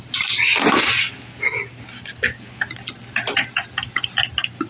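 A short breathy laugh about a second in, then a run of light, irregular clicks, several a second, as a knife is handled and worked out of a pocket.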